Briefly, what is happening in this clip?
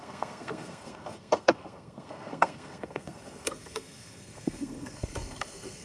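Scattered light clicks and knocks of hands handling fittings on a helicopter's turboshaft engine during an inspection.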